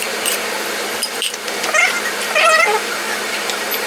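A cat meows twice about two seconds in: a short call, then a longer wavering one. Around it are sharp clicks and scrapes of a metal spoon against an aluminium foil pan as dressing is stirred.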